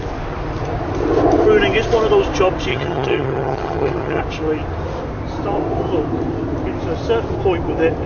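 Outdoor garden ambience: faint, indistinct voices over a steady low rumble.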